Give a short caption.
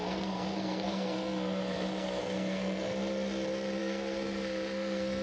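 Supercharged engine of a modified four-wheel-drive pulling truck at full throttle as it launches and drags the weight-transfer sled.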